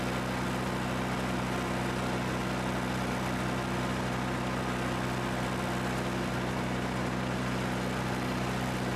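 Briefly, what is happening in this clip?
Heavy engine running steadily at a fixed speed.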